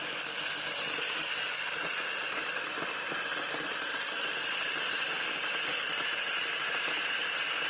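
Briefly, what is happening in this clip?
A homemade corn sheller, driven through a V-belt by a converted water-pump electric motor, runs steadily while ears of corn are fed in, with a dense rattle of kernels being stripped off the cobs.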